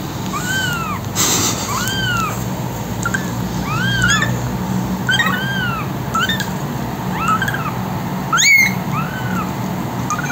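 Six-day-old kittens mewing: thin, high mews, each rising then falling in pitch, about one a second, with a louder rising cry about eight and a half seconds in.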